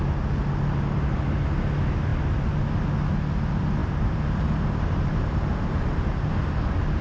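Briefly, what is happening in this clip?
Honda Rebel 500's parallel-twin engine running steadily at a constant cruising speed, with even wind and road noise from riding.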